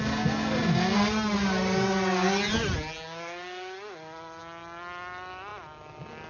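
Tuned 116 cc underbone drag motorcycle revving loudly, then accelerating away: its engine note climbs and drops sharply twice as it shifts up through the gears.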